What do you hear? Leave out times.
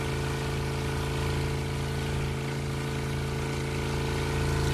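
Boat motor running steadily at constant speed.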